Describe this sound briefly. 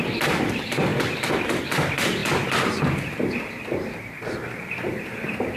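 Jump rope doing double-unders on a rubber gym floor.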